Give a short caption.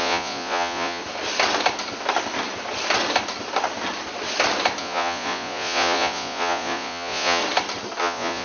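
Craft Inc Automatic Easel Hinge Machine running.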